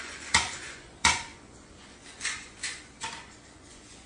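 Metal ladle knocking against a large metal kadhai: two sharp clanks close together in the first second and a half, then three lighter knocks.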